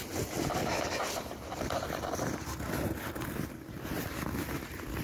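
Footsteps in snow, about one or two a second, over a steady rustling noise.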